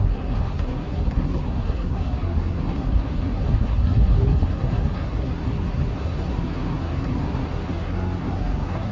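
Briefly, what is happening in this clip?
Motorboat engine running steadily at low speed, an even low hum.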